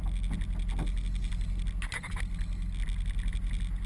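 Small boat's outboard motor running at low idle, a steady low drone. About one and a half seconds in, a brief double clatter.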